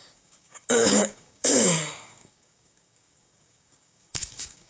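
A person clearing their throat twice in quick succession, the second longer with a falling tone. Near the end come scattered clicks and rustling from handling.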